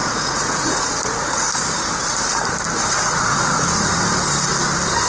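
Chopped tender jackfruit, shallots and green chillies tossed by hand with spice powders in a clay pot: soft rustling with a few faint clicks of the pieces, over a steady hiss.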